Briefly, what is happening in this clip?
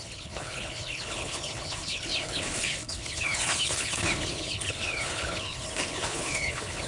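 Young chickens peeping and clucking, with many short high chirps throughout.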